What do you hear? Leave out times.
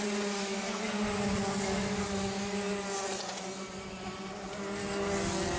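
A pack of Rotax Max Junior 125 cc two-stroke kart engines racing, several at once, their pitch rising and falling as the karts brake into and accelerate out of the corners. The sound swells as groups of karts pass, a few times.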